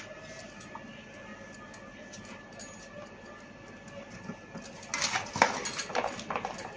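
A kitchen knife cutting vegetable pieces by hand, with the pieces dropping into a metal bowl: mostly quiet at first, then a run of quick sharp clicks and taps over the last two seconds or so.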